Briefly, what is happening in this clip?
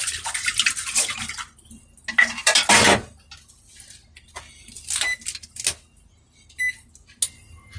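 A utensil stirring a thin cornstarch-and-flour liquid in a wok.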